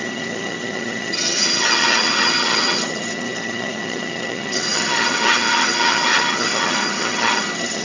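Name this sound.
bandsaw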